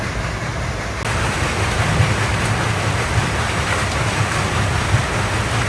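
Water rushing steadily through a narrow stone-walled mill channel, over a low rumble. The rush gets louder about a second in.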